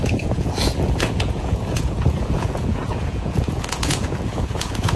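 Black plastic parcel wrapping rustling and crinkling as it is cut open with scissors, with a few short sharp crackles, over a steady low rumble of wind on the microphone.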